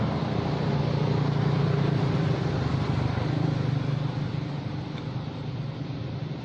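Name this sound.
vehicle engine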